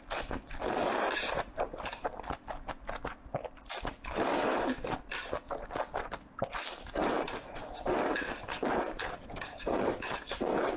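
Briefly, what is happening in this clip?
Close-miked eating: stir-fried noodles slurped up in repeated wet sucks, with chewing and mouth clicks between them.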